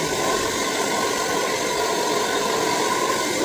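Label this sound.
hair dryer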